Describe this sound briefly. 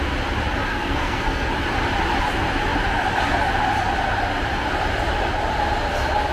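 BART train running: a steady rumble of wheels on track with a constant tonal hum over it.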